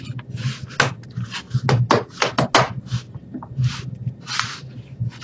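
The plastic tabs of a Lenovo ThinkPad E450's bottom cover snapping into place as hands press along the panel: a run of sharp clicks, several in quick succession about one and a half to two and a half seconds in, with hands rubbing on the plastic between them.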